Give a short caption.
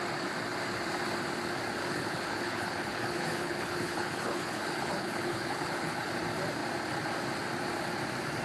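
Water taxi's engine running steadily: a constant drone with a steady hum and a hiss over it.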